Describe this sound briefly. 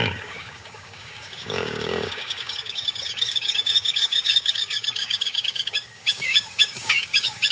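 Hippos grunting.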